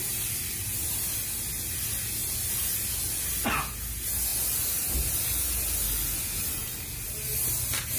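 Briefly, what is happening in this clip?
Aerosol spray can of Elasti Dip rubberized coating hissing as it is sprayed.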